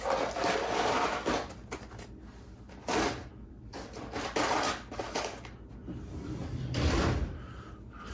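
Small hobby parts and their packaging being handled and put away on a workbench: scattered rustling and clattering, with one heavy thump about six and a half seconds in.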